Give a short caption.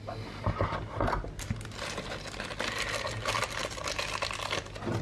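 Plastic packaging crinkling and rustling as it is handled, with a few sharp clicks and taps before and after the rustle.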